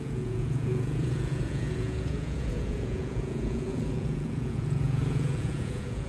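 A motor vehicle's engine running close by: a steady low hum with a slight wavering in pitch.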